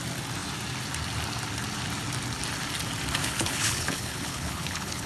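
Boiled wontons, bean sprouts and greens sizzling in sweet soy sauce in a non-stick wok as a spatula stirs them, with a few spatula taps a little past the middle. The food is in its last moments of stir-frying, almost cooked.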